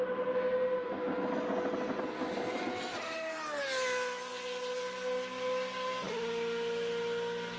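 Naturally aspirated V8 formula race car engines holding a steady high note. One car passes close about three and a half seconds in, its pitch gliding down as it goes by. The pitch steps down slightly about six seconds in.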